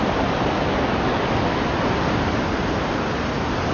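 Steady rush of a fast-flowing river, an even roar of water with no breaks.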